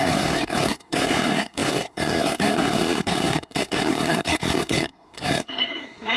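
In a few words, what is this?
needle scaler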